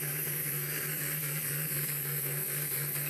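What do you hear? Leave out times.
Pulling tractor's turbocharged diesel engine running flat out under load as it drags the sled, a steady loud engine note topped by a high, slightly wavering turbo whistle.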